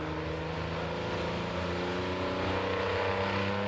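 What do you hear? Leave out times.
Diesel 4x4 pulling truck under full power, dragging a pulling sled.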